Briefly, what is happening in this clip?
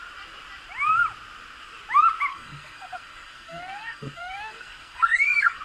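A young girl squealing with delight in several short, high, rising-and-falling shrieks.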